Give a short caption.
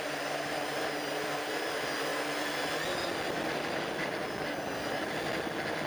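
Drone's electric motors and propellers buzzing loudly and steadily in flight, heard close up from its onboard camera, the pitch wavering up and down as the motor speeds change.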